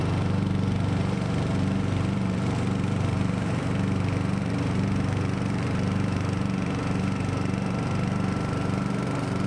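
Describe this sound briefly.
Ride-on lawn mower's engine running while mowing tall grass, with a regular pulsing beat.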